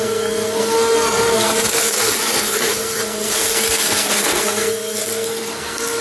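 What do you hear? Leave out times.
Bissell PowerForce Compact upright vacuum cleaner running on carpet with a steady motor drone, crackling and clattering as it sucks up wood shavings and small hard pieces. The sound swells and eases as it is pushed back and forth, with a few louder sharp clacks.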